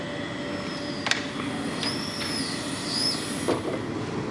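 Passenger train running, heard from inside the carriage: a steady rumble of wheels on the track with brief high wheel squeals around the middle. A click about a second in and a knock near the end.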